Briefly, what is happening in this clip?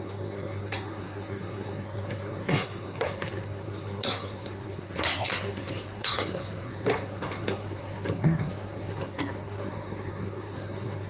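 Irregular clinks and knocks of steel pots and utensils while whole spices go into a steel pot of water, a couple of dozen sharp strikes spread unevenly, over a steady low hum.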